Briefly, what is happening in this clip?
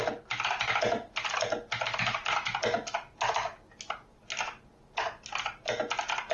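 Typing on a computer keyboard: quick runs of keystrokes.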